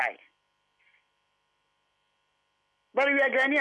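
A man speaking briefly, then about two and a half seconds of near silence with only a faint steady hum, before the speech resumes near the end.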